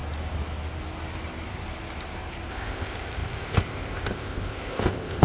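Vehicle engine idling, a steady low rumble, with a few sharp clicks in the second half.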